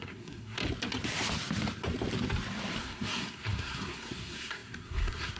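Handling noise on a bass boat's deck: a few sharp knocks and bumps with clothing rustle between them, over a faint steady hum.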